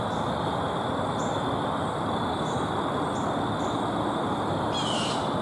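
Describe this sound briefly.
Insects trilling: a steady high-pitched drone.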